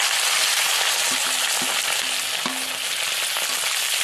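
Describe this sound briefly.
Raw chicken pieces hitting hot oil in a black iron kadai.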